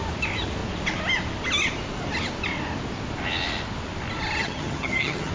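Feral rose-ringed parakeets calling: a string of short, high calls that swoop steeply up and down in pitch, with a couple of harsher, buzzier calls in the middle, over a steady low background rumble.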